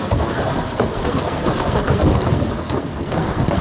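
Wind buffeting the microphone as a low, irregular rumble, with small scattered ticks and crackles over it.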